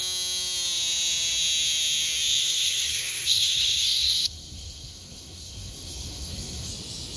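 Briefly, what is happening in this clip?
Cicada calling.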